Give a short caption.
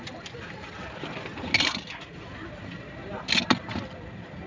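Scissors snipping fishtail fern leaves and stems: a handful of sharp cuts at irregular intervals, some in quick pairs, with leaves rustling between them.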